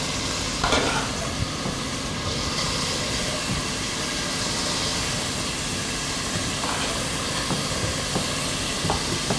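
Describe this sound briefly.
Cubes of beef sizzling steadily as they sauté in hot oil in a pot.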